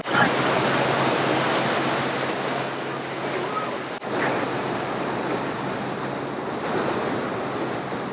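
Churning wake water and wind on the microphone aboard a trolling sportfishing boat, over a steady low drone from its diesel engines. The sound jumps abruptly in level three times.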